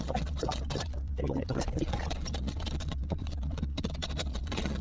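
Small metal file on a Swiss Army knife scraping inside the cut end of a copper pipe, a quick, irregular run of short rasping scrapes and clicks as the burr is filed off the pipe's inner edge.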